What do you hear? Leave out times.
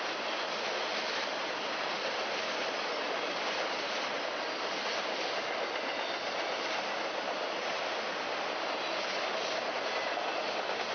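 Autorack cars of a CSX freight train rolling steadily past, steel wheels clicking over the rail joints.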